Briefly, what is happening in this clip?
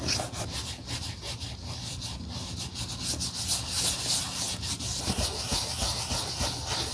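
A cloth rubbed by hand over the smooth black leather of a Blundstone 1448 Chelsea boot, in quick, uneven wiping strokes.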